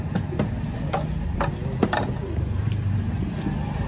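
Crockery and utensils clinking: about six sharp clinks and knocks in the first half, the loudest pair about two seconds in with a short ring, over a low steady hum.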